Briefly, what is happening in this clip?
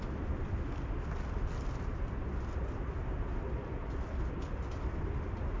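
Steady low outdoor rumble.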